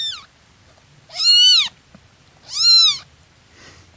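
Newborn kitten mewing three times in high-pitched cries: a short falling one, then two longer, louder ones that rise and fall in pitch.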